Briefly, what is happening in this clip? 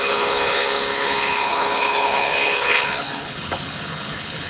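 Table saw with a 3/4-inch dado stack cutting a groove in hardwood: a loud whine with a rush of cutting noise.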